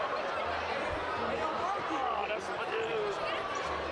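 Crowd chatter in a gymnasium: many voices talking at once, with no single speaker clear, as a steady indistinct hubbub.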